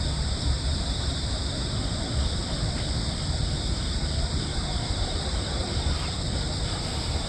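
Steady chorus of crickets and other insects, a continuous high trill, over a low rumble.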